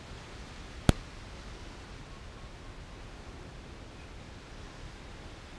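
Low steady background hiss, broken once by a single short, sharp click just over half a second in.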